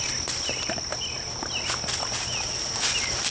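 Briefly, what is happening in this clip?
A steady high insect trill, like crickets, with irregular rustling and crackling of leaves and stems as a dog pushes its nose through blackberry brambles.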